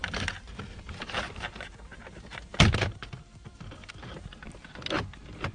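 Hard plastic dashboard trim of a Volkswagen Golf Mk5 being worked loose by hand: rustling and scraping of plastic, with a sharp snap about two and a half seconds in and a smaller one near the end as retaining clips let go.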